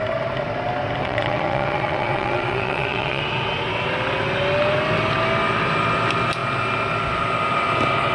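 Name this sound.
milling machine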